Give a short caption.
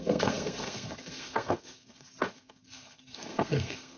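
Mealworms and their frass being handled in a plastic scoop and a wooden rearing tray.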